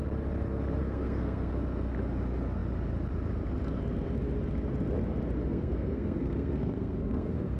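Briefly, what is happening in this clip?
Motorcycle engine running steadily while riding.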